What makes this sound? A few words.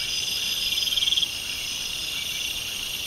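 insects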